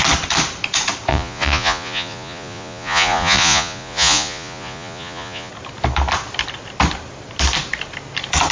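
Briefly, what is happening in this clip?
Typing on a computer keyboard: runs of keystrokes with a couple of short pauses.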